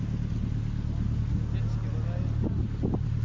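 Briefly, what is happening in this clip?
Outrigger boat's (bangka) engine running with a steady low drone.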